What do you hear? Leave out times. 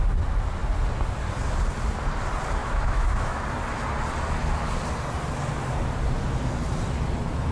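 2016 Mercedes-Benz GLC250 4Matic's turbocharged 2.0-litre four-cylinder petrol engine idling steadily, heard from behind the car at its exhaust, with wind buffeting the microphone.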